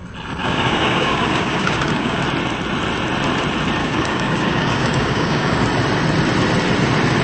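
The sparkler fountain at the centre of a lotus-flower birthday candle catches about half a second in, then burns with a steady, even hiss of sparks.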